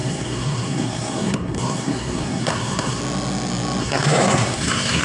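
Electric drill running steadily as it turns an M6 screw extractor into a broken exhaust manifold stud in a KA24DE cylinder head, with a brief dip in its sound less than one and a half seconds in and a couple of small clicks. Near the end comes a loud, sharp crack as the extractor snaps off in the stud, followed by a falling whine.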